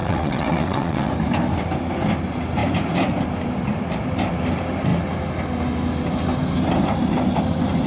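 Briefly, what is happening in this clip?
Hyundai crawler excavator's diesel engine running steadily.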